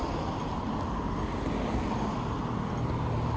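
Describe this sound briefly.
Busy city street traffic: buses, taxis and cars running and passing in a steady, loud mix with a deep hum, and passers-by talking in the background.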